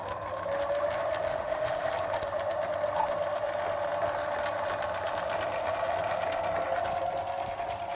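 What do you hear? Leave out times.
Clicks and knocks of a film reel being fitted onto a motorised film rewind bench.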